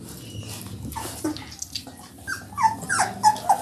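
Labrador Retriever puppy whimpering: a run of short cries, each falling in pitch, a couple faint about a second in, then coming quickly and loudest in the last second and a half.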